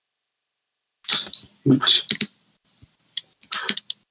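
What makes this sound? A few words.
clicks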